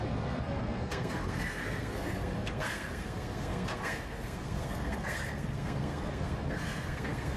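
Metal spatula scraping and tossing chestnuts through hot black quartz sand in an iron wok, a gritty scrape-and-rattle stroke about once a second, over a steady low rumble.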